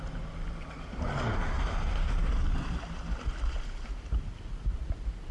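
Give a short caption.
Jet ski engine running under throttle with water rushing along the hull and wind on the microphone.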